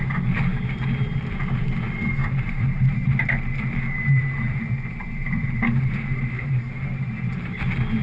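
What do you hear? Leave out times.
Boat motor running low and steady.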